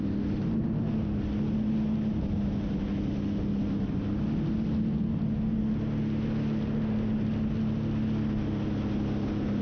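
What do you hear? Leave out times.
Jet ski engine running steadily at cruising speed, with water spray rushing past the hull.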